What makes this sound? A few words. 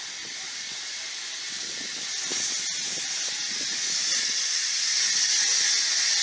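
steam locomotive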